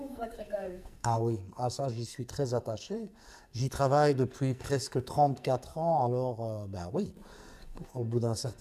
Court-St.-Étienne, Belgique - The school director
Children ask questions to their school director, as these children want to learn how to become a press reporter.
Court-St.-Étienne, Belgium